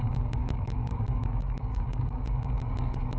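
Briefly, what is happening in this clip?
Wind rushing over a bicycle-mounted action camera's microphone at about 20 mph, a steady low rumble with road and tyre noise underneath. Frequent small clicks run through it.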